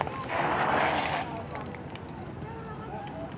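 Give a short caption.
Voices of people talking at a distance.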